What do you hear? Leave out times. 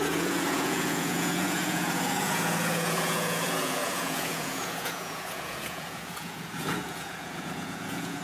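Off-road 4x4 engine running and revving, with a few sharp knocks.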